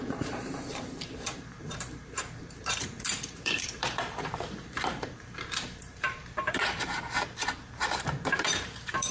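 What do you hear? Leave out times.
Irregular clicks and clinks of a small hand ratchet and Torx bits on metal.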